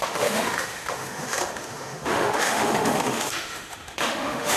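Skateboard tricks on concrete: sharp clacks and impacts of the board, with stretches of its wheels rolling over pavement, and a loud hit about three quarters of the way in.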